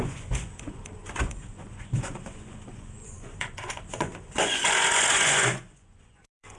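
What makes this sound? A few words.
screw gun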